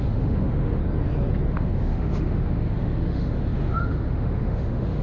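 Steady low rumble of city traffic, with a faint short bird chirp about four seconds in.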